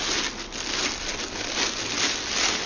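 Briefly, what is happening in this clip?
Thin clear plastic bag crinkling and rustling continuously with many sharp crackles as it is untied and pulled off a motorcycle helmet by hand.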